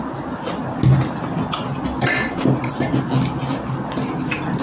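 Plastic bottle handled on a table as fingers try to twist off a cap that is hard to open: faint clicks and ticks, a sharp knock about a second in and a louder knock with a brief ring a little past two seconds.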